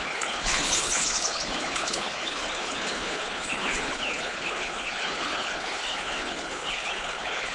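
Steady outdoor background hiss by a creek, with small birds chirping throughout and a quick run of high chirps about half a second in.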